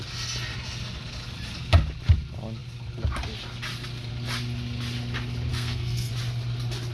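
A steady low hum inside a car, growing louder over the second half, with two sharp knocks in quick succession about two seconds in.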